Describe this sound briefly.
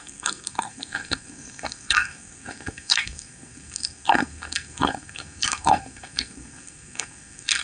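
A person biting and chewing dry chunks of edible clay.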